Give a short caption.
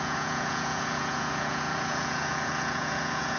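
Small engine of a petrol pressure washer running steadily at a constant speed, with an unchanging hum.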